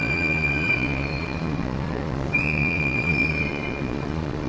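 Metro train moving along the platform with a steady rumble of wheels on rails and a high wheel squeal that fades about one and a half seconds in and comes back about two and a half seconds in.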